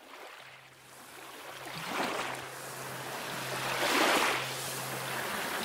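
Rushing, splashing water fading in from silence and swelling twice, with a low steady hum beneath.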